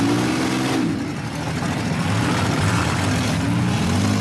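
Several demolition-derby minivans' engines revving together, their pitch rising and falling, as the vans pull away across the track.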